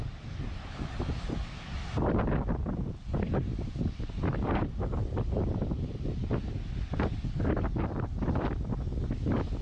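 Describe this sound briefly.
Strong wind buffeting the microphone in irregular gusts, with ocean surf underneath.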